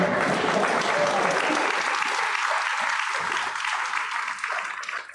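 Audience applauding, with laughter at the start; the applause dies away near the end.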